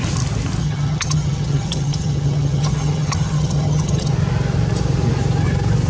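Steady low engine rumble, growing louder near the end, with a few sharp clicks over it.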